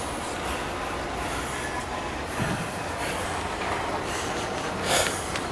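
Steady rumble and hiss of wind and traffic on a snow-covered city street in a blizzard, with soft footsteps in snow. There is a brief louder burst of noise about four and a half seconds in.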